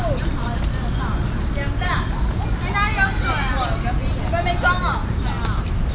臺灣大學, Taiwan - In the University Square
In the University Square, Holiday Many tourists, Very hot weather, Cicadas cry
Taipei City, Taiwan, 28 June 2015, ~17:00